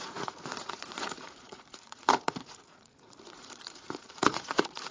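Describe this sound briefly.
Plastic shipping mailer being slit with a craft knife and pulled apart by hand, the plastic crinkling and tearing, with an inner plastic bag rustling.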